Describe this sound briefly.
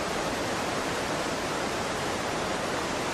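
Tsunami floodwater rushing in a steady, loud torrent, an unbroken roar of moving water.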